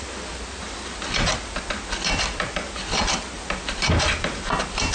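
Short, irregular scraping strokes of a screwdriver working a cord down through a chainsaw's spark-plug hole into the cylinder to lock the piston, in clusters of two or three strokes.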